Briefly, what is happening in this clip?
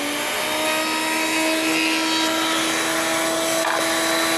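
Table-mounted router with a roundover bit.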